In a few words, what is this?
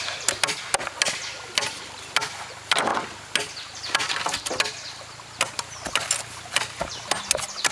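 machete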